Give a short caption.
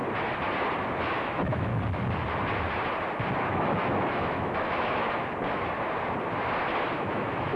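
Boxes of firecrackers and fireworks going off in a dense, unbroken barrage of bangs and crackles.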